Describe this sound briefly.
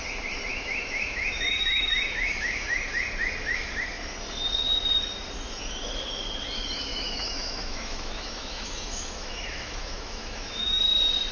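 Forest ambience of several birds calling.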